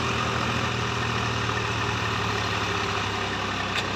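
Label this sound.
tractor engine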